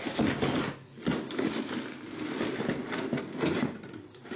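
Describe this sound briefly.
Cardboard shipping case and shrink-wrapped card boxes being handled.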